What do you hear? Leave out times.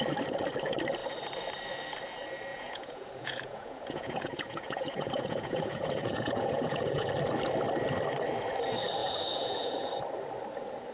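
Scuba diver breathing through a regulator underwater.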